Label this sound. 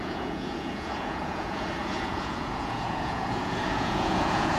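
jet airliner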